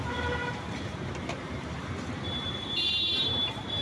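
Steady street traffic noise. A short, high-pitched horn toot about three seconds in is the loudest sound, and a fainter tone comes near the start.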